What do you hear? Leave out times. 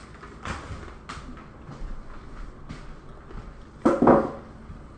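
Handling and movement noises of someone moving about a small room.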